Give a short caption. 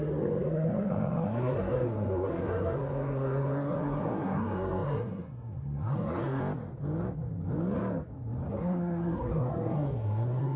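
Formula Offroad buggy's engine heard from onboard, revving up and down over and over under hard throttle.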